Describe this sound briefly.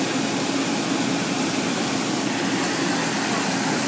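An engine running steadily at one speed: a constant drone with a low hum under it.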